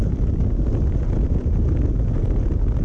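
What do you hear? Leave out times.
Motorcycle riding through a long road tunnel, with a continuous low rumble of engine and wind and the tunnel's ventilation fans running.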